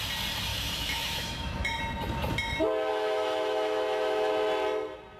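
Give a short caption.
Norfolk Southern GE C44-9W diesel locomotive's air horn sounding the grade-crossing signal: long, long, short, long, as the train approaches and passes. Under the horn.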